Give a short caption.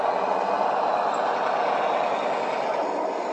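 A 1:16 Heng Long RC tank, converted to an M7 Priest, driving across a wooden floor. Its electric drive gearboxes and plastic tracks make a steady whirring, mechanical running noise, mixed with the simulated engine sound from its sound unit.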